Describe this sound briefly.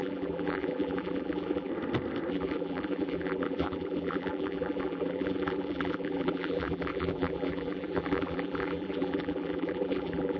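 Steady rush of wind and road noise on the microphone of a camera riding on a moving road bike.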